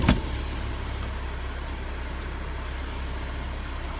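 Steady low hum inside a car cabin, with a single thump shortly after the start.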